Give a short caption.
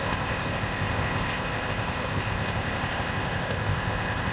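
Mobile rice huller running steadily under load while milling rice: its engine keeps up an even, rapid beat, with a steady high whine from the husking machinery over it.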